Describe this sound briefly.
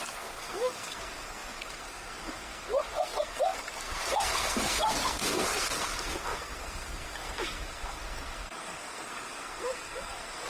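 Water pouring and splashing off a woven bamboo basket as it is scooped through a shallow river and lifted out, in three louder bouts.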